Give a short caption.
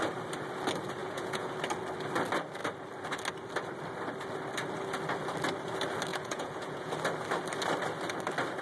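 Hailstones and heavy rain pelting a car's roof and windshield, heard from inside the cabin: a dense, irregular clatter of sharp hits over a steady hiss of rain.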